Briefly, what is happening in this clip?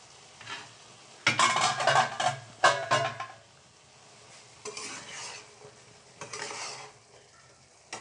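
A metal spatula scraping and tapping against a black wok as vegetables are stir-fried, over the steady sizzle of the frying.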